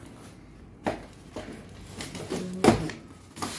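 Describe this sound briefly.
A cardboard shipping box being opened and handled by hand: flaps bending and rustling and a boxed item pulled out, with a string of short knocks.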